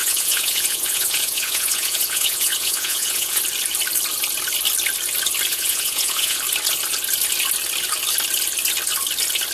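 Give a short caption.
Water in an aquarium trickling and splashing steadily, a continuous hiss dotted with many small drips.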